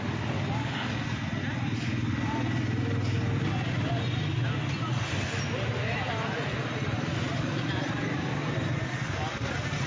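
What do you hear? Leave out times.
Busy street ambience of motorcycle and car engines running and passing, mixed with the chatter of many people.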